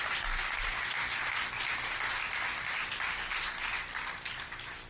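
Audience applauding at the end of a talk, the clapping slowly dying away.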